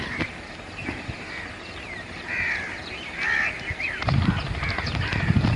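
Crows cawing, several short harsh calls a second or so apart. A low rumble comes in during the last couple of seconds.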